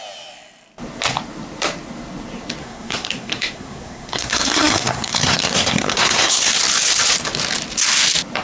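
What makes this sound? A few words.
hand mixer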